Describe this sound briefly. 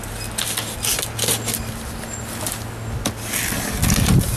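Packing tape being slit and cardboard box flaps pulled open.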